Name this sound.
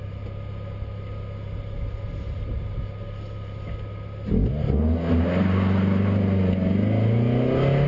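car engine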